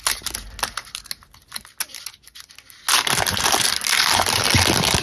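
Foil hockey card pack being torn open: a few light crinkles at first, then about three seconds in a loud stretch of tearing and crinkling as the wrapper is ripped and peeled back.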